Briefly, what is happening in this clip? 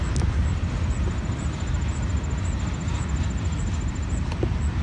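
Freight train's boxcars rolling past at a distance: a steady low rumble.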